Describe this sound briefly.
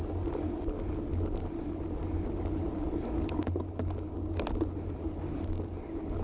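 Wind rushing over the microphone of a camera mounted on a road bike ridden at speed, with tyre noise from the track surface: a steady low rumble, with scattered short clicks and knocks.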